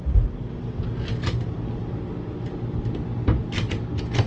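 Wooden cupboard doors with push-button latches being handled: sharp clicks and knocks, a pair about a second in and a quick cluster near the end, as doors are pushed and latched. A steady low hum runs underneath.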